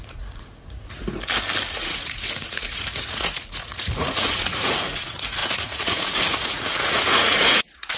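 Plastic bag wrapper crinkling as it is handled and opened, faint at first and then loud and continuous from about one and a half seconds in.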